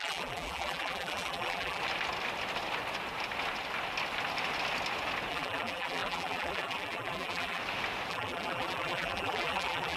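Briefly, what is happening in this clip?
Steady heavy rain on the camper van's roof, heard from inside as an even patter with scattered small ticks.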